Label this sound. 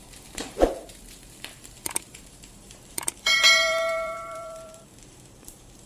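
sizzling food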